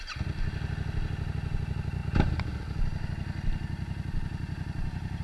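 Yamaha MT-07's parallel-twin engine starting up, catching about half a second in and then idling steadily. A short knock sounds about two seconds in.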